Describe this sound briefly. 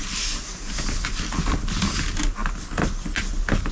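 Hands working plastic caravan window trim into its rubber seal: scattered small clicks, rubs and rustles as the fingers press and slide along the trim.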